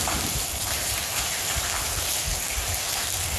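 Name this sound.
rain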